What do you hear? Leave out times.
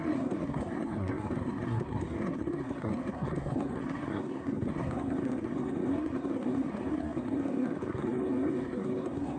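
Trail motorcycle engine running steadily under way, holding an even pitch.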